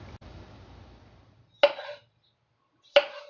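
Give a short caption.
Chef's knife chopping apples on an end-grain wooden cutting board: three sharp chops as the blade cuts through onto the board, with lighter knocks and taps between them as the pieces are handled.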